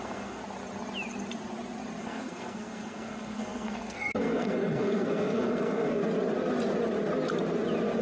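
Bees buzzing at a nest in the ground, a steady drone that gets suddenly louder about halfway through as the comb is laid open.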